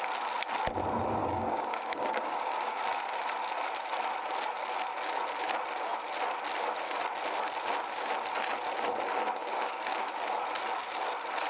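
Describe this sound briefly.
Wind rushing over a bike-mounted action camera during a road ride, with a steady hum and constant fine rattling from road vibration through the mount.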